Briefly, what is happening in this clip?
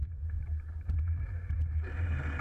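Water rushing and splashing along the hull of an Alberg 30 sailboat moving under sail, with irregular splashes from the bow wave. Under it runs a constant low rumble of wind against the camera.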